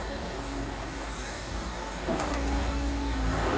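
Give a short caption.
Liebherr R940 Demolition excavator's diesel engine and hydraulics working under load.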